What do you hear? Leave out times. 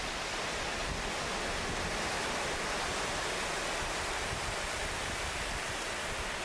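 North Sea surf washing on a sandy beach: a steady, even rushing hiss.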